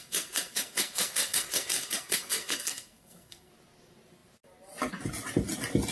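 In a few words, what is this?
food packet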